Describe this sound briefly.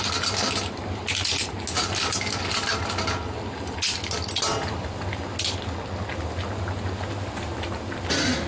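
Sweet clams (lamis) in their shells clattering against a stainless steel bowl and wok as they are scooped up by the handful and dropped onto the seafood.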